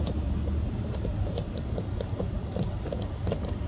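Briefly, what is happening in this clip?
Light metallic clicks and rattles of a propane hose's threaded brass fitting being unscrewed from a generator's fuel inlet and handled, over a steady low rumble.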